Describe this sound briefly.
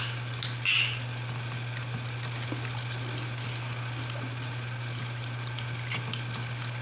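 Scattered faint clicks and scrapes of a Bogota rake pick and tension wrench working the pin stack of a TESA euro profile pin-tumbler cylinder, over a steady low hum.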